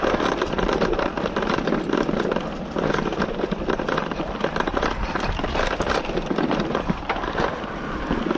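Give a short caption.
Mountain bike tyres rolling over a dry dirt trail strewn with pine needles and small stones, making a continuous dense crackle of many small clicks and knocks.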